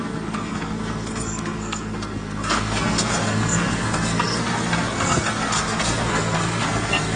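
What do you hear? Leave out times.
Truck engine running steadily.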